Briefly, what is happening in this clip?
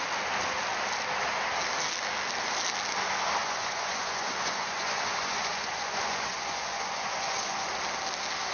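EGO Power+ cordless brush cutter running steadily, its spinning head cutting through tall grass with a continuous hiss and a faint motor whine.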